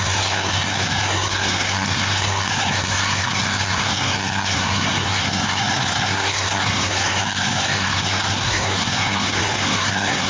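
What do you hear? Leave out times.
Continental IV-1430 inverted V-12 aircraft piston engine running steadily.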